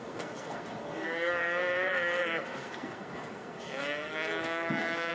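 A calf bawling twice: a long call just over half a second in, then a longer one from about three and a half seconds in. A short sharp knock sounds during the second call.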